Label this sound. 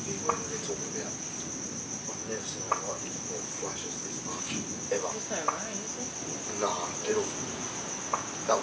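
insects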